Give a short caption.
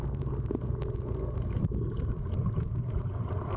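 Underwater noise picked up by a camera in a waterproof housing: a steady low rumble, with scattered clicks and knocks.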